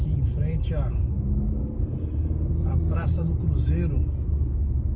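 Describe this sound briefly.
Car engine and tyre noise heard from inside the cabin, a steady low rumble as the car drives uphill.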